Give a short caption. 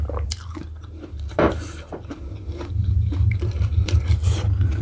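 Close-miked eating sounds: a sip from a glass, chewing, and fingers and a spoon pulling at a sambal-covered oxtail.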